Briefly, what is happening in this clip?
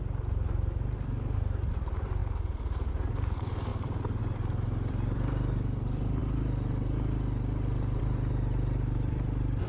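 Honda Trail 125's single-cylinder four-stroke engine running steadily under way.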